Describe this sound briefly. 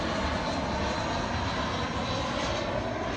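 Airbus A320-232's two IAE V2500 turbofan engines on final approach.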